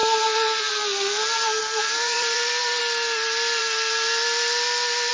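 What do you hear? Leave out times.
Angle grinder working a metal part: a loud grinding hiss over a motor whine that wavers and dips as the disc is pressed against the work.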